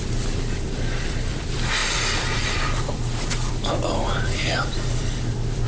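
A gua sha scraping tool drawn over the skin of the back in a soft rasping stroke about one and a half seconds in, over a steady low hum, with a quiet voice speaking around three and a half seconds in.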